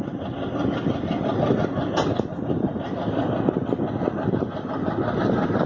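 An Indian Railways passenger train's coaches running along the track, heard from an open coach door: a steady rumble and rattle of wheels on rail. There is a sharp click about two seconds in.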